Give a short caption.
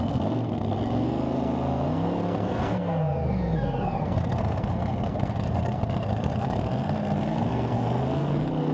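A competition pulling vehicle's engine runs hard at high revs, loud and steady.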